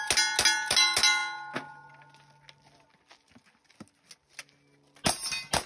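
Rapid revolver shots at steel targets, about four a second, each hit leaving the plates ringing. The string ends about a second in and the ringing dies away. After a pause, two rifle shots about half a second apart ring the steel again near the end.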